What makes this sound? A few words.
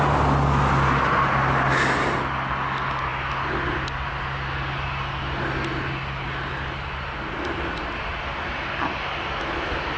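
jet engine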